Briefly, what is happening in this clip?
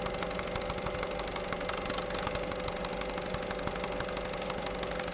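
Movie film projector running.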